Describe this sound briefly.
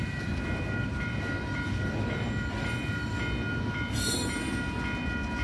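Double-stack container cars of a long CPKC intermodal freight train rolling past: a steady rumble of wheels on rail with a few sharp clanks from the cars. Over it a grade-crossing bell rings steadily.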